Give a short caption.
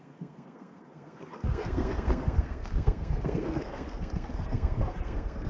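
Creek water rushing and splashing around an inflatable packraft as it runs down a fast current.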